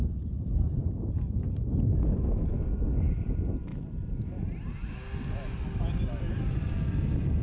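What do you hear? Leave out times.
Wind rumbling on the microphone, with a faint steady whine from a radio-controlled model glider's motor as it climbs away.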